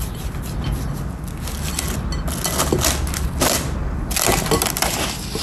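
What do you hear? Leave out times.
Hands kneading soft bread dough in a glass mixing bowl: faint squishing and light clicks against the glass.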